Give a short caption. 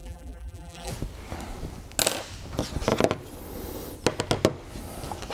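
Small metal airgun parts and hand tools being handled and set down on a workbench: scattered light clicks and clinks.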